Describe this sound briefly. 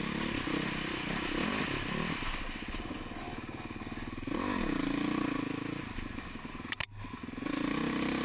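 Dirt bike engine heard close up while riding a rough trail, revving up and falling back again and again with the throttle.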